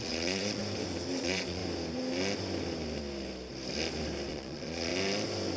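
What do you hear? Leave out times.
Lada Niva engine revving up and down repeatedly, about four or five surges, as the car works its way across rough off-road ground.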